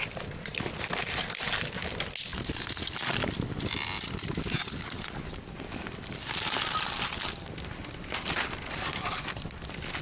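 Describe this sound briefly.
Irregular crunching, crumpling and tearing noises made up of many sharp snaps at uneven intervals.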